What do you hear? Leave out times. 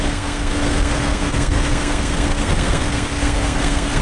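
Motorcycle engine running at motorway cruising speed under a heavy rush of wind noise.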